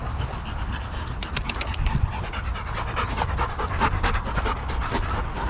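A dog panting, with a series of short sharp clicks or breaths between about one and a half and five seconds in, over a low rumble.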